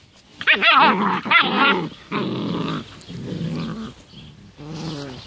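Puppies growling while play-fighting. The loudest, highest, wavering growls come about a second in, followed by lower, quieter growls.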